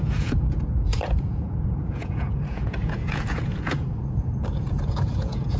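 A cardboard product box and its moulded plastic insert tray being handled: light scraping and sliding, with a few sharp taps.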